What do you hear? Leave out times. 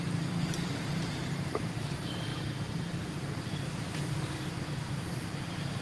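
Steady low motor hum, with a few faint short high chirps over it.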